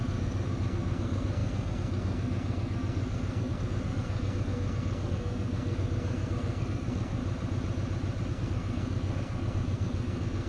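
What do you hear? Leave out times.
Kawasaki VN2000 (Vulcan 2000) big V-twin motorcycle engine running steadily while riding.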